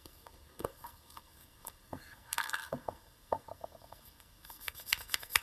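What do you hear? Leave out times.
Hands handling the cardboard and paper parts of an iPhone 8 box: scattered taps and knocks.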